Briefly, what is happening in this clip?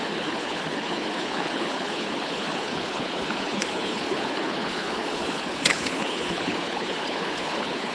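Steady rushing of a fast-flowing river over shallow riffles.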